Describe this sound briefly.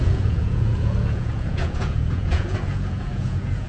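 Road traffic passing close by: cars and motor scooters driving along the street, a steady low engine rumble that swells and shifts in pitch as vehicles go past.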